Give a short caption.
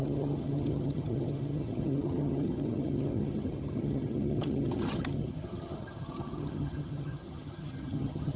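Wind buffeting a phone's microphone, a steady low rumble.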